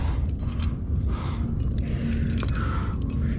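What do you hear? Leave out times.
Metal climbing gear on a harness (cams and carabiners) jingling and clinking in quick, irregular clicks as the climber moves, over a steady low rumble.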